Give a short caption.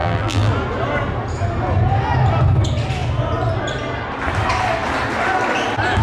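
Game sound in a gymnasium during a basketball game: a basketball dribbled and bouncing on the hardwood court, with crowd voices and chatter throughout.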